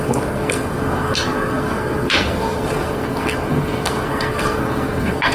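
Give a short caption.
Two people eating misal pav with their hands from steel plates: scattered short wet clicks, smacks and taps.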